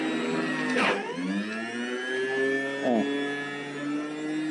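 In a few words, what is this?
juicer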